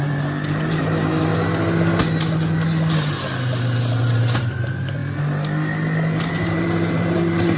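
Electric centrifugal juicer's motor running steadily as it juices apples. Its hum dips in pitch for about a second around three seconds in, then picks back up.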